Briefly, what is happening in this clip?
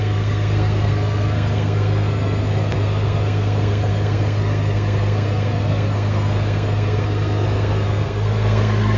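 Jabiru J160 light aircraft's four-cylinder Jabiru 2200 engine and propeller droning in cruise, heard inside the cockpit as a steady low hum with airflow noise.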